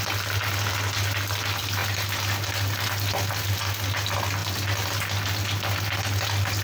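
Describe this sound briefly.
A whole fish pan-frying in oil in a wok: a steady sizzle with scattered crackles and pops.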